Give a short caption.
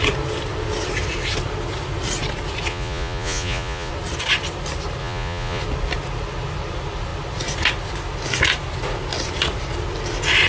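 Paper being handled, most likely the pages of a paperback guidebook being turned: scattered soft rustles and clicks over a steady low background.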